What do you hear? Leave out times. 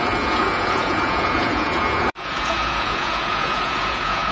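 Lab-scale high-shear batch mixer running: a steady electric motor whine over liquid churning in a bucket.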